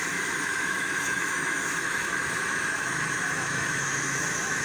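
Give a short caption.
A steady engine drone with a hiss over it, unbroken and even in level throughout.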